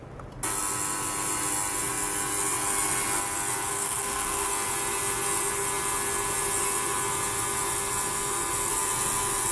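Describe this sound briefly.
Ultrasonic cleaner bath running with stainless steel containers standing in it: a steady buzzing drone of many high tones over a hiss.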